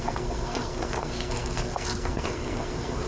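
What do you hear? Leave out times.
Close mouth sounds of eating McDonald's food: scattered soft clicks of chewing.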